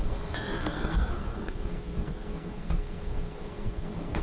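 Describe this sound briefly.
Irregular light clicks and taps of small laptop parts being handled during disassembly.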